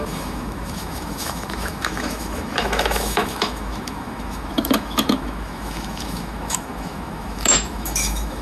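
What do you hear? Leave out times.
Small plastic nail-supply containers and a gel polish pot being handled and set down on a marble tabletop: scattered light clicks and taps.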